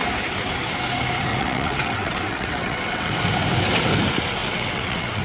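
Fire engine's diesel engine running steadily: a low rumble with a faint steady whine that fades out partway through.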